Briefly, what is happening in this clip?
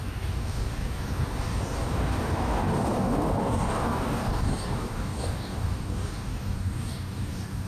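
Outdoor ambience: birds chirping here and there over a steady low rumble.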